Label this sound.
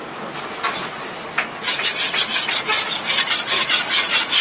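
griddle scraper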